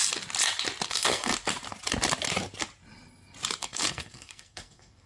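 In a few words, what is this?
foil wrapper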